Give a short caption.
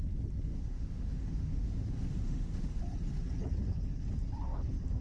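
Motorcycle running at low speed along a rough dirt track: a steady, dense low rumble of engine and wind.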